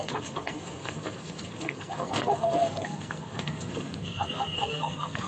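Young desi hens clucking while feeding, their beaks tapping on the plastic feeder tray in many short clicks. One louder call comes about two and a half seconds in, and a quick run of short repeated calls follows near the end.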